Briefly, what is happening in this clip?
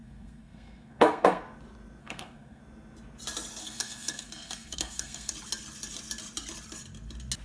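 A wire whisk beating a milky tea pudding mixture in a stainless steel mixing bowl.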